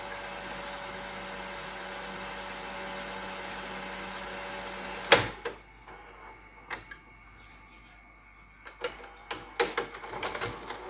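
Sony SLV-E720 VHS video recorder fast-rewinding a tape with a steady mechanical whir, which stops about five and a half seconds in with a loud clunk. After it, a scatter of softer clicks and small mechanical knocks from the tape transport.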